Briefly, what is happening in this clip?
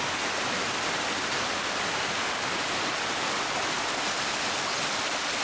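Shallow mountain stream rushing and babbling over a wide rocky bed: a steady, even sound of running water.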